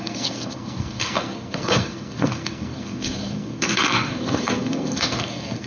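Gloved hands handling a cardboard trading-card hobby box: scattered light taps, scrapes and rustles of cardboard, the sharpest knocks about one and a half and three and a half seconds in.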